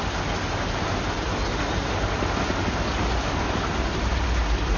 Rainfall on a wet day
field-recording, Rain, Storm, Weather